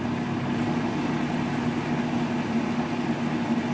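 Countertop blender motor running steadily at a low speed, blending a jar of liquid cranberry purée.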